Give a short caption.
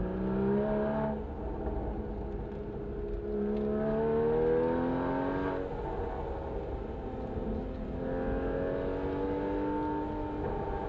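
Porsche 981 Cayman S's flat-six engine through a Soul Performance exhaust, pulling under acceleration.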